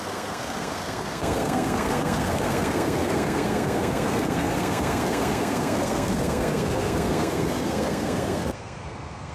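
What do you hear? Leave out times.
Fast-flowing mountain river rushing steadily.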